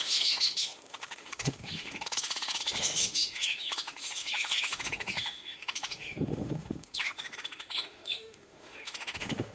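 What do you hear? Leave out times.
A flock of budgerigars chattering and chirping at close range, a dense, continuous twittering with scratchy squawks. A few dull knocks are mixed in.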